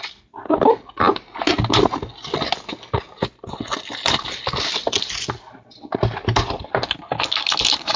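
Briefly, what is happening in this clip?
Trading card boxes and foil-wrapped card packs being handled and opened: crinkling and rustling of foil and cardboard, with many small clicks and taps.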